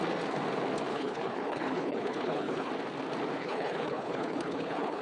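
Heavy rain with small hail beating on a car, heard from inside the car: a steady dense hiss with scattered sharp ticks from the ice pellets.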